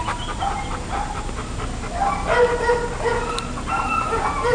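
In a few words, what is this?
dog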